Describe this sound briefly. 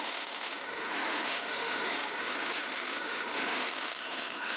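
Clear plastic polybag crinkling and crackling as hands handle it, with the loose plastic building-block pieces inside clicking against each other.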